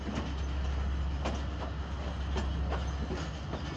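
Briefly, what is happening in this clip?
Passenger train coach rolling slowly over the rails, heard from its open window: a steady rumble with irregular sharp clacks as the wheels run over rail joints and points.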